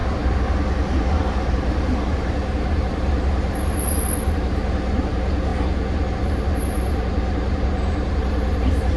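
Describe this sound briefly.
Heuliez GX 137 city bus's Iveco Tector 7 six-cylinder diesel engine running with a steady low drone.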